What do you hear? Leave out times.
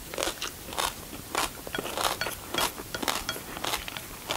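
A person chewing mouthfuls of stir-fried spiralized kohlrabi noodles with carrots and bean sprouts.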